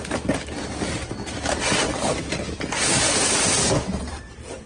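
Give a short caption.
Cardboard shipping box being opened and its inner box slid out: rustling, tapping and scraping of cardboard.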